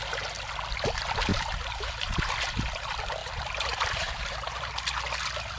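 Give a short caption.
Shallow water trickling and flowing steadily in a paddy-field ditch.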